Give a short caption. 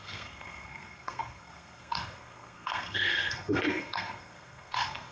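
Computer mouse and keyboard clicks.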